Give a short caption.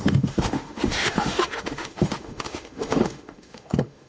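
Cardboard trading-card hobby boxes being pulled from a case and set down on a table: a run of irregular hollow knocks with cardboard rubbing and handling noise between them.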